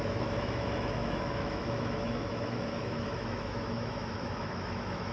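Steady drone of a motor vehicle engine running close by on the street, holding an even pitch.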